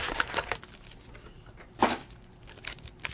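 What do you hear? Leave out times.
Foil wrappers of 2017-18 Panini Status basketball card packs crinkling and tearing as they are handled and ripped open by hand.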